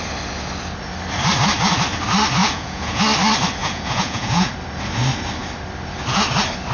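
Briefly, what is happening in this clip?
1962 Volvo BM (Bolinder-Munktell) backloader's engine idling steadily.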